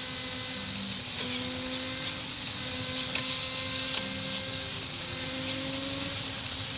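A motor vehicle's engine running with a steady hum over road rumble, its pitch creeping slowly upward as it gathers speed, with a small step in pitch about a second in.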